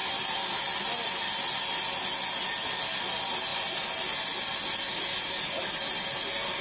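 Sawmill machinery running: a steady, loud hiss with a high whine over it, unchanging throughout.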